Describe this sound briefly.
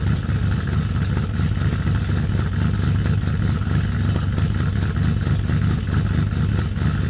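Dodge 318 LA small-block V8 idling through its exhaust after a cold start, still warming up, heard from behind the tailpipes.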